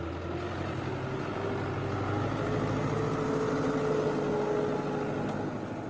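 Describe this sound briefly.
Fiat 640 tractor's diesel engine working under load as it drags a rear blade through manure and earth.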